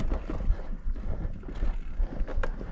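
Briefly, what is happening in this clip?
Mountain bike ridden over a dirt and leaf-strewn forest trail: tyres rolling and crunching over the ground, with frequent knocks and rattles from the bike as it rides over roots and rocks, under a constant low rumble.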